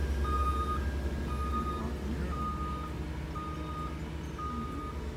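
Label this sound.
reversing alarm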